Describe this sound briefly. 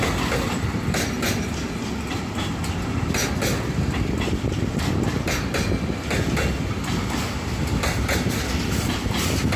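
Container wagons of a freight train rolling past, wheels clicking over the rail joints in a continuous clatter.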